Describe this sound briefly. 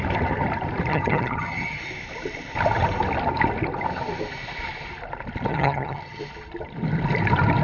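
Underwater scuba regulator breathing.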